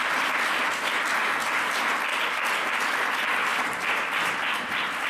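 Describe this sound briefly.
Audience applauding.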